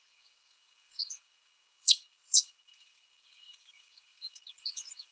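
Sedge wren calling: two loud, sharp, dry chip notes about half a second apart, then a faint run of short high notes.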